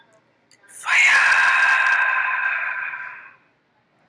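A loud, high-pitched scream starting about a second in, held on one steady pitch for about two and a half seconds and fading out, after a few faint clicks.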